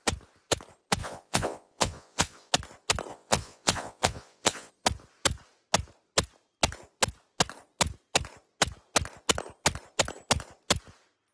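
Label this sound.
suppressed rifle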